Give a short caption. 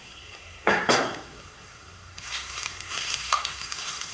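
Metal spoon and spatula clicking and scraping against a frying pan and metal plate while a chapati cooks, in scattered separate knocks.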